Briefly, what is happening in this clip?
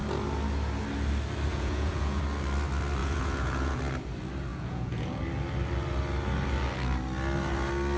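Several Polaris RZR side-by-side UTVs racing, their engines revving up and falling back again and again as they speed up and slow for the turns, several engine pitches overlapping over a steady low rumble.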